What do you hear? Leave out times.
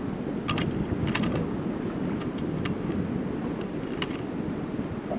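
Steady wind noise and water lapping against a small aluminium boat's hull as it drifts, with a handful of light, sharp clicks scattered through.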